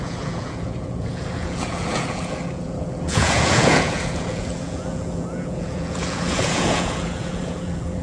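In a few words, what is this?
waves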